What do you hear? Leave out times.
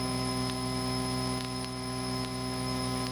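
Cessna 152's four-cylinder Lycoming engine and propeller running steadily in flight, heard inside the cabin as an even hum with several steady tones.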